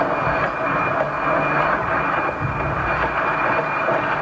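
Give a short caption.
Milwaukee Road 261, a 4-8-4 steam locomotive, rolling along, heard close beside its driving wheels. A steady noise of wheels on rail and running gear, with no distinct exhaust beat.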